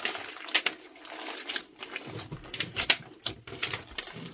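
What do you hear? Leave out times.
Hands squishing and kneading a thick, sticky slime mixed with small beads, giving irregular wet squelches with many sharp sticky clicks and pops.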